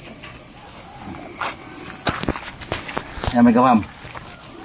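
Crickets chirping in a steady, fast, even pulse. There are a few sharp clicks about two and a half seconds in, and a short burst of a person's voice near four seconds, which is the loudest sound.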